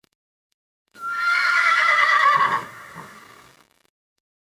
rambouillet, cheval hennissant
hennissement de cheval dans la foret de rambouillet